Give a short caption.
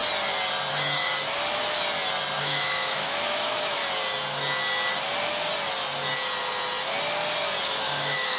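Angle grinder with an 80-grit flap disc grinding the cutting edge of a steel lawn mower blade back to a semi-point.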